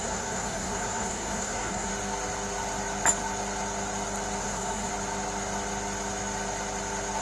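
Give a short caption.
Large Chinese-made lathe running with a steady mechanical hum.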